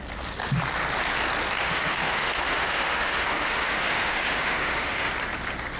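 Audience applauding, swelling about half a second in and fading off near the end, with a brief low thump just as it starts.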